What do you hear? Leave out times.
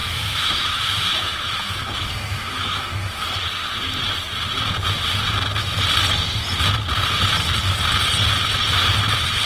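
Jet ski engine and jet pump running hard at speed, with the hiss of water spray alongside.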